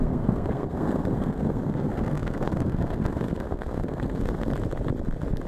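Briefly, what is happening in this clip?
A steady, dense rushing noise, strongest in the low range, with faint crackles scattered through it.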